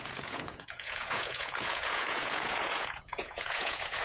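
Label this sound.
plastic packets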